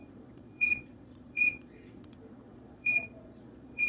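Samsung split air conditioner's indoor unit beeping to acknowledge remote-control commands: about five short, high single beeps, irregularly spaced roughly a second apart, one for each button press.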